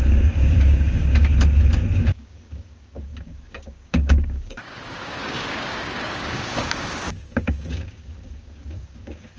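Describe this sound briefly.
LS3 V8 of an RCR Ferrari 330 P4 replica rumbling at low speed, heard from inside the cockpit.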